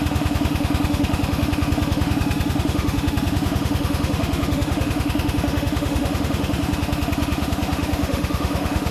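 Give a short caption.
Sawmill machinery running steadily as a log is fed through the saw.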